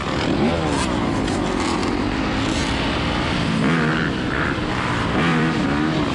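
Dirt bike and quad engines revving and accelerating hard, pitch climbing and dropping through the gears as the group pulls away, over a steady rush of wind on the microphone.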